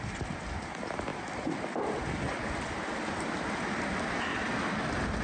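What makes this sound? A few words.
rain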